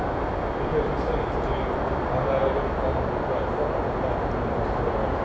Vancouver, BC, Canada - Strathcona Pedestrian Bridge
Recorded above the train tracks on the pedestrian bridge in Strathcona.
18 March 2012, 23:00